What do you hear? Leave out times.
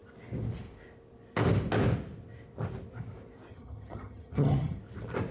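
A dancer's body striking a stage floor.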